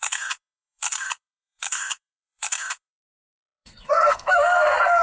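A rooster crows loudly about four seconds in: a short first note, then a long held cock-a-doodle-doo that falls away at the end. Before it, four identical short clicks, evenly spaced a little under a second apart.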